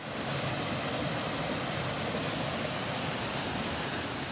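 Steady rush of running water from a desert spring, pouring close by.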